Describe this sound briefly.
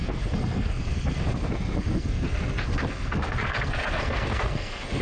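Mountain bike ridden fast down a dry, loose dirt trail: steady tyre noise on the dirt with the bike rattling and knocking over bumps, and a low rumble of wind on the microphone.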